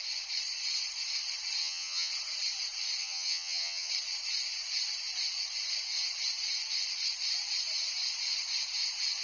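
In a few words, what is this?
insects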